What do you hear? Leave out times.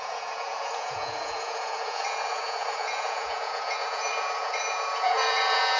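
Model diesel locomotive sound from a small speaker: a steady engine note, with a multi-chime air horn sounding two long blasts, a short one and a long one, the grade-crossing signal.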